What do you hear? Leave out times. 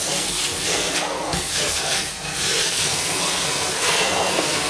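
Henry canister vacuum cleaner running with its crevice tool.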